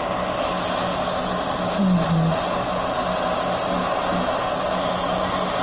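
Steady hiss of a facial steamer (vaporizer) running, with a brief low hum from a voice about two seconds in.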